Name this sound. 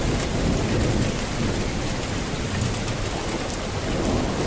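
thunderstorm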